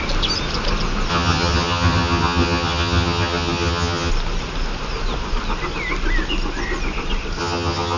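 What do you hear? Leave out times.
Deutsche Reichsbahn Pacific steam locomotive No. 01 0523 and its express train drawing away into the distance.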